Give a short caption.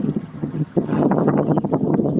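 Wind buffeting the camera microphone in gusts, coming and going in waves.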